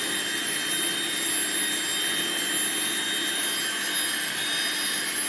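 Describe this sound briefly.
Dog grooming dryer blowing steadily: a constant rush of air with a steady whine on top.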